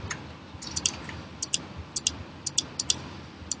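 Computer mouse clicking: about a dozen light, sharp clicks, mostly in quick pairs, as a drawing element is edited in CAD software.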